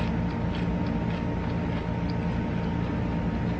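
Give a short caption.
A steady mechanical hum with a few fixed tones, holding at one level throughout.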